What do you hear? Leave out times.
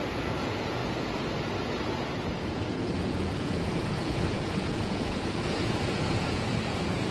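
Lionel O-gauge model trains rolling on three-rail track.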